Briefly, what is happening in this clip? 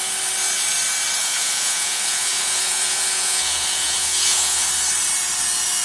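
Oster Classic 76 electric hair clipper with a number one blade running with a steady hum as it cuts and tapers short hair at the nape and around the ear.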